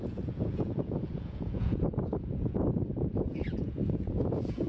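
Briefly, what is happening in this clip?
Wind buffeting the microphone: a heavy, uneven low rumble that swells and drops in gusts.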